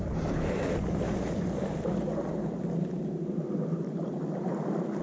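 Sea water washing against shoreline rocks over a steady low hum, with two sharp clicks right at the start.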